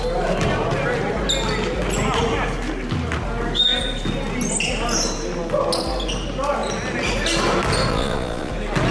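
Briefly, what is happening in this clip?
Basketballs bouncing on a hardwood gym floor during a pickup game, in a reverberant hall, with players' voices calling out over the play.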